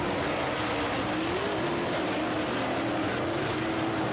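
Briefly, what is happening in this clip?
Dirt-track modified race cars racing on the oval, their engines rising and falling in pitch as they power through the turns and down the straights.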